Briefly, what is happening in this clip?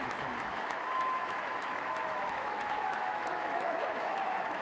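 A large crowd of standing people applauding steadily for the whole stretch, a long ovation, with a few voices heard through the clapping.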